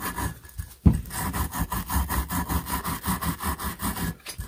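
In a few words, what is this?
scrub brush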